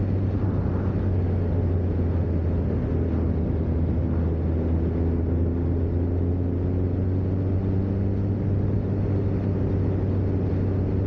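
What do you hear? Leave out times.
Kawasaki ZZR1400's inline-four engine running at a steady, easy cruise, its pitch drifting only slightly, under a constant rush of wind noise.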